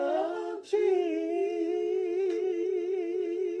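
A woman singing gospel a cappella, solo: a phrase ends just before a second in, she breathes, then holds one long note with vibrato to the end.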